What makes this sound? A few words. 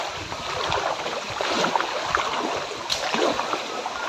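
water splashing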